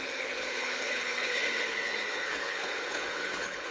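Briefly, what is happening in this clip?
Electric hand mixer running with its wire beaters in a glass bowl, whisking eggs and sugar into a froth.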